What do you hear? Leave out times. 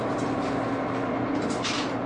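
An 83-year-old Baby Axelson gear-head lathe running steadily, turning an aluminum bar, with short clicks and rattles of stringy aluminum chips now and then.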